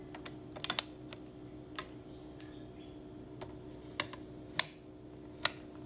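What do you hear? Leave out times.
About seven sharp, irregular plastic clicks and taps from ice cube trays being handled, over a steady hum.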